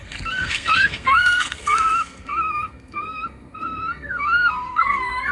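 Recorded puppy crying: a run of short, high whimpering whines, about two a second, each rising and then levelling off, turning more wavering and gliding near the end.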